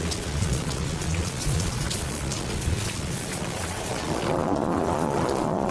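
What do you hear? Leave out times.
Steady rain with rolling thunder.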